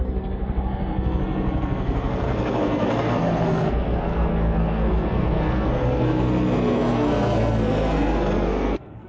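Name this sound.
artillery fire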